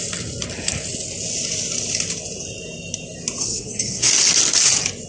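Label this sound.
whisk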